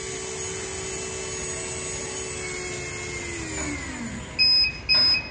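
Small BO DC gear motors whining steadily, then winding down in pitch to a stop about three and a half seconds in. A buzzer then starts beeping about twice a second: the anti-sleep alarm set off when the eye-blink sensor detects closed eyes.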